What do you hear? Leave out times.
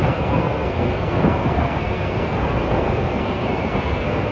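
Surf breaking on a sandy beach: a steady rush of waves with some wind on the microphone.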